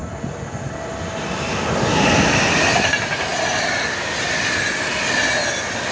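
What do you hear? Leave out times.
PKP Intercity passenger train, electric locomotive and coaches, passing close by at speed.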